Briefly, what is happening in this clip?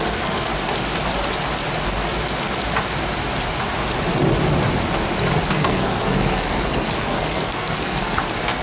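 Steady heavy rain falling on rooftops.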